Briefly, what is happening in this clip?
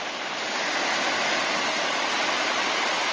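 Surf washing up over a sandy beach.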